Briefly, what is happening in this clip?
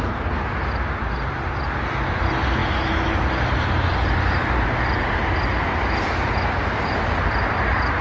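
Loaded double-stack container well cars rolling slowly past on the rails: a steady rumble of wheels and car noise as the train slows toward a stop.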